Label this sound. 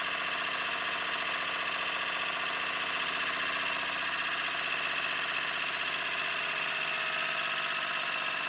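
Stirling engine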